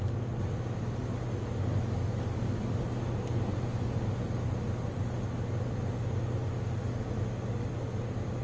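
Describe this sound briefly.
Steady rush of storm wind and rain, with a low rumble underneath that does not let up.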